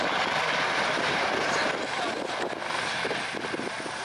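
U.S. Coast Guard MH-65D Dolphin helicopter's twin turbine engines and rotors running as it hovers low over the runway and sets down. The steady noise drops in level about two seconds in.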